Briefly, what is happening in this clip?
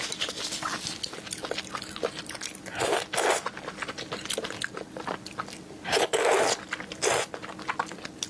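Close-miked eating: steady wet chewing and mouth clicks, with several louder slurps of noodles, about four of them.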